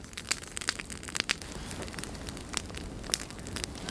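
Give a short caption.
Campfire of dead branches crackling and popping with many irregular sharp snaps.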